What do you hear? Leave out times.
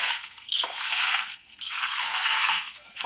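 Fried edible gum (dink, gond) being crushed into crumbs.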